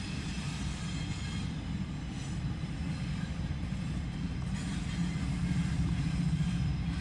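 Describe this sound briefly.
Double-stack intermodal freight train of container cars rolling past, with steady wheel-and-rail noise.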